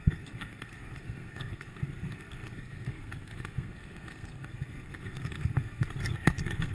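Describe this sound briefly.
Mountain bike riding over a dirt forest trail: a steady low rumble of tyres on the ground, with frequent clicks and rattles from the bike over bumps and small stones.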